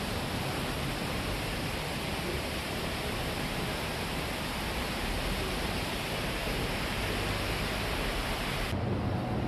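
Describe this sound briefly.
Water from a rock waterfall feature splashing steadily into its pool, a continuous even rush.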